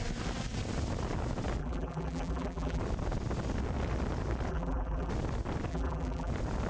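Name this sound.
drone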